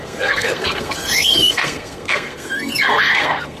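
Hanuman langurs screaming: two shrill screams that rise and then fall in pitch, about a second in and again near the end. The females are screaming as they try to fend off a male attacking their babies.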